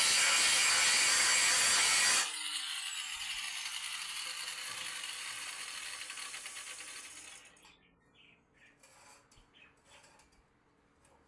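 Angle grinder cutting metal; the loud cut stops suddenly about two and a half seconds in, the grinder runs on more quietly and winds down over the next few seconds, then light metallic clicks and clinks follow.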